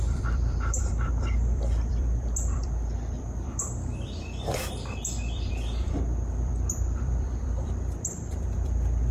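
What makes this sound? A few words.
bird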